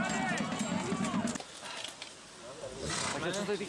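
Men's voices for the first second and a half, then a quieter outdoor stretch in which a horse snorts once, a short breathy burst about three seconds in, before a man starts to speak.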